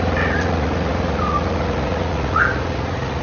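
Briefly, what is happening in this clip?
A steady low mechanical hum of a motor running.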